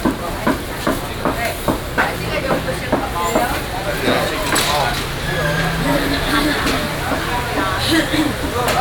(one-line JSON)
{"title": "彰化民生市場, Changhua City - Walking in the traditional market", "date": "2017-03-18 09:05:00", "description": "Walking in the traditional market", "latitude": "24.08", "longitude": "120.55", "altitude": "24", "timezone": "Asia/Taipei"}